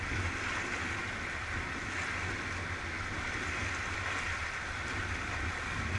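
Shallow mountain river rushing over stones around an inflatable raft, a steady even rush with a low rumble underneath.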